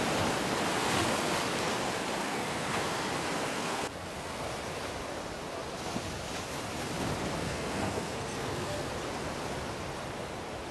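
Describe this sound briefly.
Ocean surf breaking and washing up a sandy beach, a steady rush that swells and eases with the waves.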